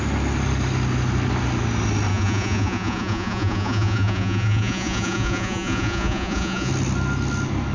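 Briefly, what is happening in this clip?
Diesel engines of heavy earthmoving machines running, their pitch rising and falling with the work.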